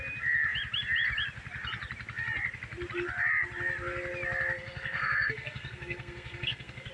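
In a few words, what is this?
crow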